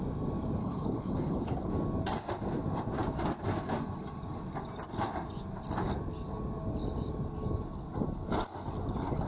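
Hitachi hydraulic crawler excavator's diesel engine running under load as the bucket scrapes and drags loose soil, with several short knocks and scrapes from clods and stones against the bucket.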